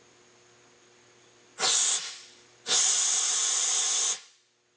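Compressed-air vacuum hissing in two bursts, first a short one and then one of about a second and a half, as it is held to the throat of an aircraft pitot tube to suck out debris dislodged from it.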